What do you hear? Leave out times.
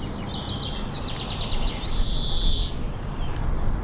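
Small songbirds chirping and trilling again and again, over a steady low background noise.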